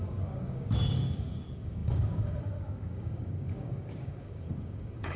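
A volleyball thudding sharply as it is played: once about a second in (the loudest), again a second later, and once more near the end, echoing in a large hall.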